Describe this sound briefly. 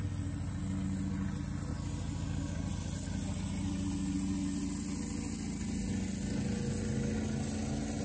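Zero-turn riding lawn mower engine running steadily under mowing load, a constant low hum.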